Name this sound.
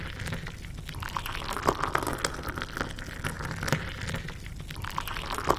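water pump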